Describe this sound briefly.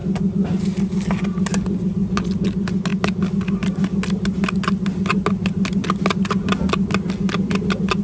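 A steady engine-like motor hum runs underneath rapid, dense clicking and scraping from a knife stirring a thick yellow mixture in a plastic tub.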